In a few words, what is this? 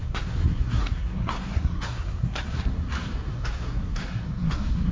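footsteps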